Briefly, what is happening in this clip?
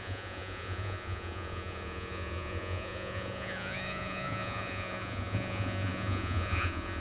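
Backpack petrol brush cutter running as it cuts long grass, its engine pitch repeatedly rising and falling as the throttle is worked.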